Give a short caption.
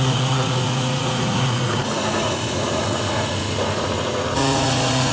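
Small petrol engines on concrete finishing machines, a vibrating screed and a power trowel, running steadily over wet concrete.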